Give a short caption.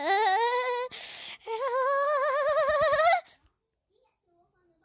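A child's voice making two long, wobbly, sung-like vocal noises, each rising in pitch, with a short rushing noise between them.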